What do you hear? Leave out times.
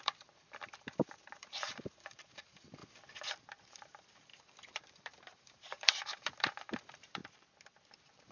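Cotton cloth rubbing over a waxed wooden chair to buff the wax to a sheen: irregular swishes and rustles, with a few light knocks of the chair on the wooden workbench.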